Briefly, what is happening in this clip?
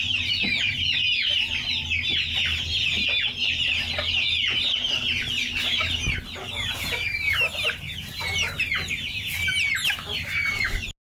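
A flock of young gamefowl chicks peeping without a break, many high chirps overlapping.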